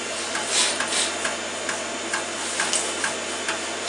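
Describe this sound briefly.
Amiga 2000's floppy drive DF0 reading a disk track by track during an error check.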